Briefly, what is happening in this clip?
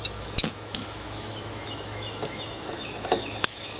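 Scattered sharp metallic clicks and clinks, about seven in all, as a screw, a screwdriver and a steel plant hook knock together while the screw is started into the hook's mounting plate, over a steady low hum.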